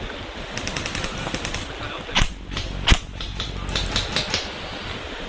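Airsoft electric guns firing: a quick burst of rapid clicking shots about half a second in, two loud sharp cracks about halfway through, then scattered single shots.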